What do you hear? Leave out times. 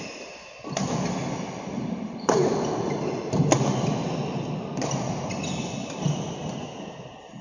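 Badminton play in an echoing hall.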